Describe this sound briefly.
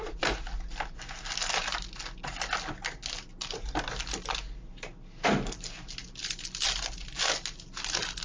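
Trading-card box and pack wrappers being torn open and crinkled.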